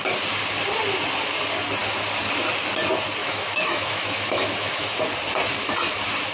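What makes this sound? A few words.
frying pan stirring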